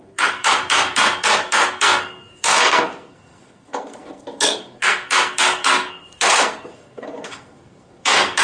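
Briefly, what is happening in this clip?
A hammer strikes the edge of a sheet-metal panel clamped under angle iron, bending the edge over by hand in place of a sheet metal brake. The blows come in runs of quick strikes with short pauses between them, and each strike rings metallically.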